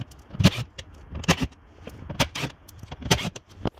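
Cordless power driver with a T25 Torx bit running in short bursts, backing out the screws that hold a car door's inner panel, with brief rattles from the tool and screws in between.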